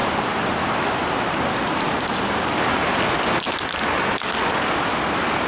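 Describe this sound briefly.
Steady rush of a shallow river running over stones, with a few sharp clicks scattered through it.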